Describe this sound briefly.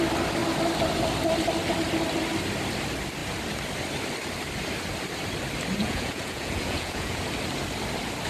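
Floodwater in a swollen river rushing steadily, an even roar of water running high and fast after heavy storm rain.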